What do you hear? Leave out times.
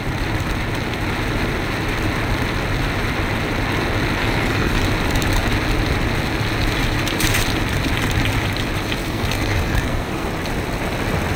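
Steady rushing and rattling of wind and road vibration on a bicycle-mounted camera as the bike rides along.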